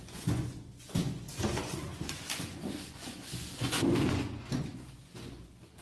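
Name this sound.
packaging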